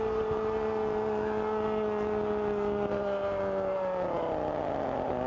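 A man's drawn-out football goal cry, "goool", held on one steady pitch. About three and a half seconds in it slides downward and turns hoarse as his breath runs out.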